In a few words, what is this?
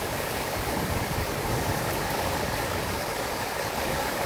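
rain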